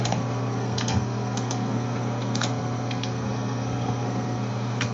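Light clicks from a computer mouse and keyboard as a calculation is entered: a dozen or so faint clicks, several in quick pairs, over a faint steady low hum.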